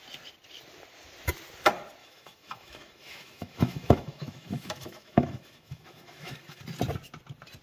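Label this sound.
handling noise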